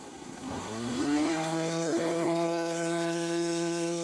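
Small engine of an RC model airplane revving up over about a second, then holding a steady, even buzzing note at high throttle.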